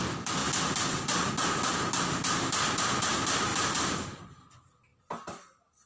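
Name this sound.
window frame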